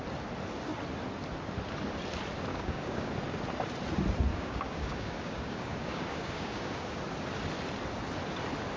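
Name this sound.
river rapids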